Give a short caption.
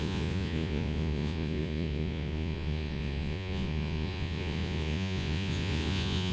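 Freight cars of a CSX manifest train, open and covered hoppers, rolling past: a steady rumble of steel wheels on the rails.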